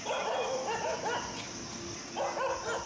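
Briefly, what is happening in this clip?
A dog barking in short runs.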